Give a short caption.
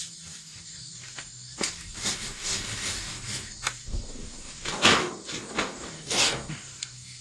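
A steady high chorus of insects calling. Over it come handling noises.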